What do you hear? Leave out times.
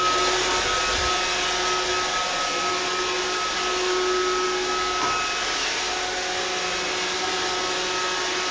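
iRobot Roomba robot vacuum running on a tile floor: a steady whirr of its vacuum motor and brushes, with two held hum tones, one low and one higher, on top.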